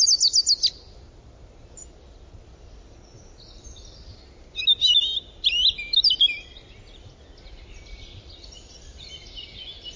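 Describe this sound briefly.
Small birds chirping in several short bouts, separated by stretches of faint, steady background noise.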